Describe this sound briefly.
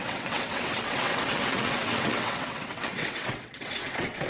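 Dry cereal poured into a clear plastic storage canister.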